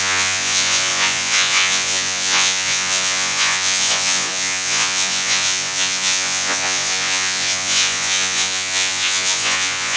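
Heavy rain mixed with hail falling on an asphalt road: a dense, steady hiss of rain pierced throughout by many sharp individual hits of hailstones.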